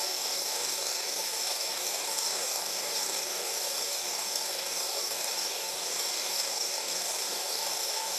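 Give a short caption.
Steady mechanical hum with hiss, typical of a film projector running while silent home-movie film is played back.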